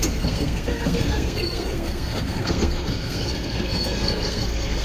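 A tourist road train's open carriage rolling over cobblestones: a steady rumble from the motor and wheels with a dense rattle from the carriage.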